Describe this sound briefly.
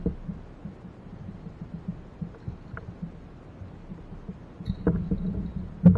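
Hollow knocks and thumps against a plastic fishing kayak as a landing net is swung in and handled aboard.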